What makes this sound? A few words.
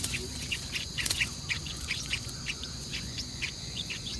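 bird chicks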